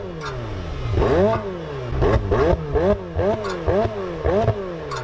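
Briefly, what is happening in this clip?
Sports car engine revved repeatedly, its pitch climbing sharply and dropping back about a dozen times, with short sharp cracks between some revs.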